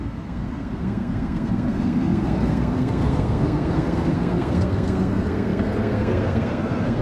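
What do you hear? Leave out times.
RVZ-6 tram running with its electric traction motors whining.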